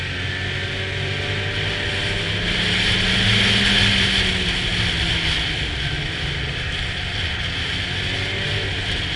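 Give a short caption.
Snowmobile engine heard from the rider's helmet, its pitch rising and falling as the throttle is worked along the trail.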